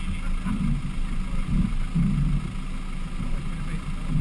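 Land Rover Defender 110's engine running at low revs as the vehicle creeps slowly at the top of a steep rocky descent, heard muffled from a roof-mounted camera; a low, uneven hum.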